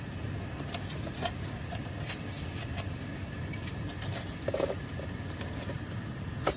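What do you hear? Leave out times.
Rustling, scraping and clicking of a package being opened by hand, with the phone rubbing against clothing. A steady low rumble runs underneath.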